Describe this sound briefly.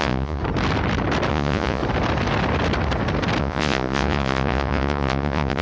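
Wind buffeting a phone's microphone held at the open side of a fast-moving passenger train, over the train's steady running noise.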